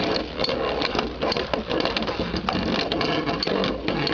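Two metal Beyblade spinning tops, Galaxy Pegasus and Meteo L-Drago, whirring and grinding around a plastic stadium, with many sharp irregular clicks as their metal wheels strike each other and the walls.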